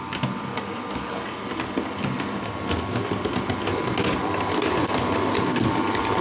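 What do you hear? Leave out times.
Model Class 56 diesel locomotive running along the track: a steady electric motor whine with the wheels clicking over rail joints and points.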